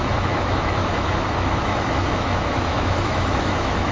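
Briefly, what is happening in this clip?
Steady low rumble of vehicle noise: a constant hum under an even hiss, with a few faint ticks.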